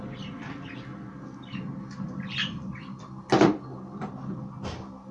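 Budgerigar on a small tabletop game: light taps and clicks with a few brief high chirps, then two sharp knocks about three and a half and four and a half seconds in, the first the loudest.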